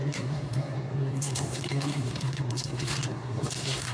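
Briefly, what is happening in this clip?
Sheets of drawing paper rustling and sliding as they are handled, in several short bursts, over a steady low hum.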